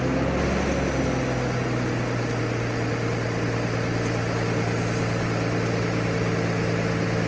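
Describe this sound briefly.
Engine of the crane truck running steadily as it hoists a basket of fish on a chain.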